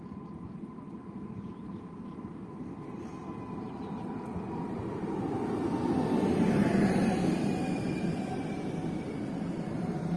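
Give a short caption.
A 45WE electric multiple unit comes into the platform and pulls away. Its motor whine falls in pitch as it slows.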